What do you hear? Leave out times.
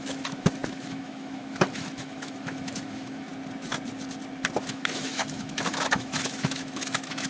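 Utility knife slicing through cardboard, with cardboard sheets being handled: many short scrapes, cuts and taps over a steady background hum.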